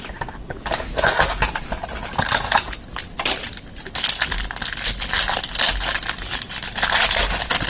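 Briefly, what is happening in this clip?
Taps and clicks of card boxes and cards being handled.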